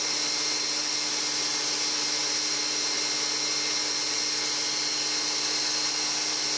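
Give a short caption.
Two small hair-dryer fan motors of a homemade solder fume extractor running steadily with a high whine.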